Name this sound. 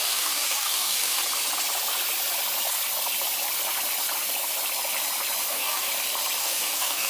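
water tap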